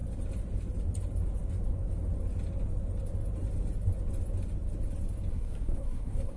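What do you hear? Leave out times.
Intercity bus on the move, heard from inside the front of the cab: a steady low engine and road rumble.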